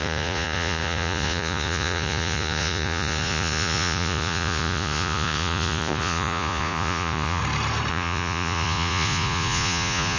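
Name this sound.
combine harvester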